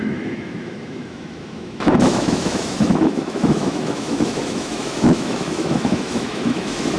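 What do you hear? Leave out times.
Thunder.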